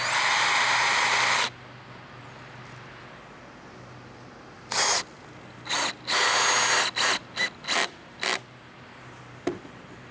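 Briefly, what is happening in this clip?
Cordless drill driving lag screws through a metal post base bracket into a wooden deck post.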